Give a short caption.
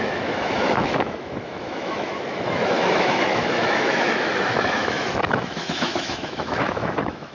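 Freight train of open wagons and tank wagons, hauled by an electric locomotive, passing close by.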